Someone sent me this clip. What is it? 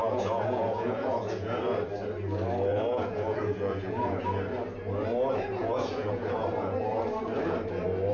Speech > Conversation / Crowd
Mumbo Jumbo bus 1
FR-AV2, Tascam, processed, talking, XY, NT5, crowd, Rode, solo-crowd, indoor, chatter, mixed